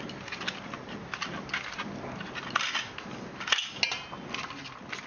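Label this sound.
food mixing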